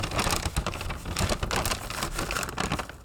Sound effects > Objects / House appliances
OBJBag-Blue Snowball Microphone, CU Paper, Close Top Nicholas Judy TDC
Closing a paper bag top.
bag, Blue-brand, Blue-Snowball, close, foley, paper, top